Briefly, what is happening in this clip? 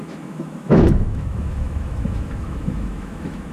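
Turbocharged Mazda MX-5 NC 1.8 four-cylinder heard from the engine bay while driving: engine and intake noise that swells and eases with the throttle.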